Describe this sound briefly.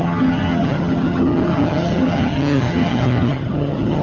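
Off-road dirt bike engine revving up and down constantly as the throttle is worked.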